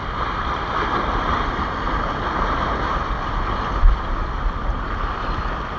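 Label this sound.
waves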